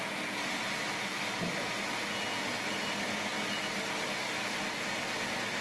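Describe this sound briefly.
Sawmill machinery running: a steady mechanical whine over a hiss.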